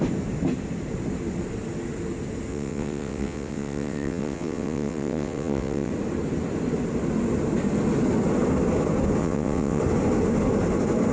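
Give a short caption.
Passenger train running, heard from aboard a carriage.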